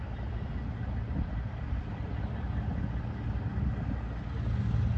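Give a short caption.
Diesel engines of heavy-haul tractor trucks running, a steady low rumble.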